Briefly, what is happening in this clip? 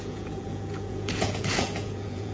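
Industrial sewing machine's motor humming steadily while idling.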